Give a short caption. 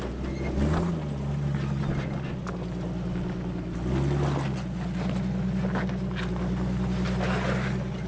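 Jeep Wrangler engine working at low speed while rock crawling, its pitch rising and falling again and again as the throttle is fed on and eased off.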